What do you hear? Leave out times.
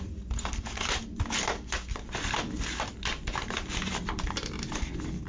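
Plastic clicking and clacking of a YuXin Penguin 2x2 puzzle cube as its layers are turned by hand in quick, irregular twists.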